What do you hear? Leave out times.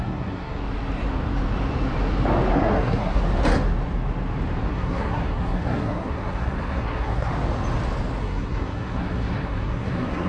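Street traffic noise heard from a moving bicycle: a steady low rumble of vehicles.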